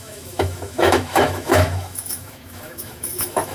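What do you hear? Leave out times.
Metal clanks from the lid and body of an aluminium pressure cooker being handled.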